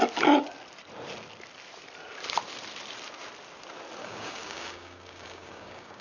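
Breathing and grunting from cattle just after a calving, from the heifer and her newborn calf, loudest about half a second in, mixed with rustling of a plastic obstetric sleeve.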